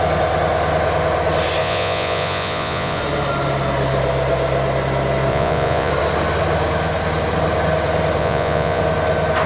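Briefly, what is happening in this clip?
Norfolk Southern GP38-2 diesel-electric locomotive's EMD 16-645 two-stroke V16 running at low throttle while shunting.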